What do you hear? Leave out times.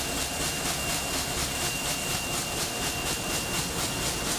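CT-9914 left-handed wicketer, a plastic bag-making machine, running at speed: its rotating arms cycle with a fast, even rhythm of clicks over a steady high whine.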